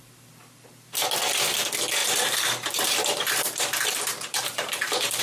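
Rummaging through makeup: small hard items rattling and knocking together in a rapid, uneven jumble of clicks that starts suddenly about half a second in.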